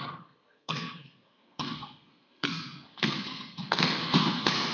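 A basketball bounced on a hardwood gym floor in a steady rhythm before a free throw, about four single bounces just under a second apart, each echoing through the hall. In the last two seconds, quicker knocks and general gym noise crowd in.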